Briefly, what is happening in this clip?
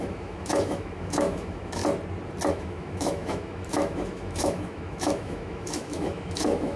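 Kitchen knife chopping yardlong beans on a thick wooden chopping board.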